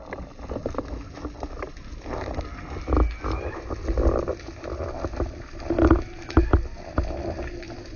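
Underwater sound picked up by a camera in its housing during a spearfishing dive: a low rumble of moving water, several heavy low thumps, and scattered sharp clicks.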